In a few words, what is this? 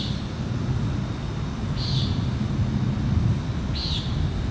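animal call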